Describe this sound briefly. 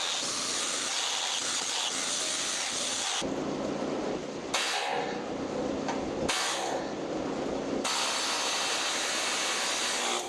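Power-tool noise.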